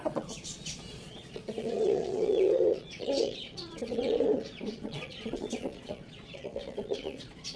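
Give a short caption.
Chickens clucking in short, scattered calls, with frequent brief high-pitched chirps over them.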